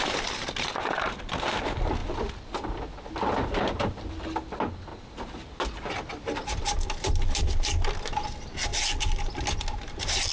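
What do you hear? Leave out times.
Fresh bamboo shoots being peeled, their papery husk sheaths torn and stripped off over a woven bamboo tray: repeated crackling tears, snaps and rustles coming in clusters.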